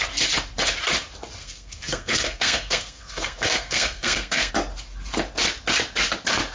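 A deck of cartomancy cards being shuffled by hand: an irregular run of light, quick card clicks that stops near the end.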